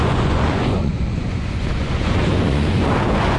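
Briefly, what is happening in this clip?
Loud wind rushing over a body-mounted camera's microphone as a speedflyer flies fast and close along a slope, a steady buffeting rush that eases briefly in its hiss several times.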